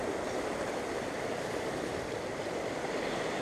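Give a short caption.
Sea surf washing around shoreline rocks.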